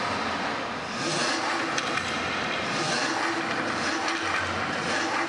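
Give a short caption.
Lamborghini Aventador's V12 engine running at the exhaust, a loud, steady sound with no clear revving.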